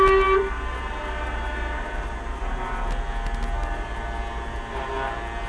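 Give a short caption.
Truck air horns sounding as a column of lorries drives past.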